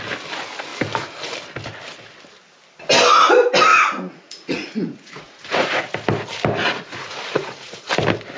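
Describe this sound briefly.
Hands kneading a soft potato-and-quark dough, a run of irregular squelching and slapping.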